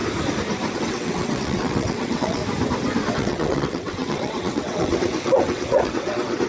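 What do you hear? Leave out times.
Steam train running with a steady low rumble and hiss as it approaches.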